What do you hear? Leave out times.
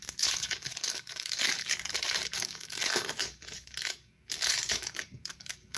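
Pokémon Shining Fates booster pack's foil wrapper being torn open by hand, crinkling and ripping in irregular rustles.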